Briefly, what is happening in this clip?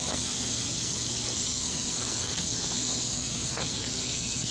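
Steady high-pitched insect chorus, with a few scattered soft clicks and rustles from hands working chicken of the woods mushroom clusters.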